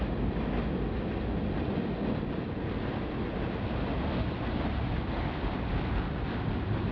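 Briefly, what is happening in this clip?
A freight train passing close below.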